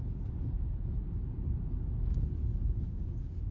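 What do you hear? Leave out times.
Inside the cabin of a moving Hyundai compact car.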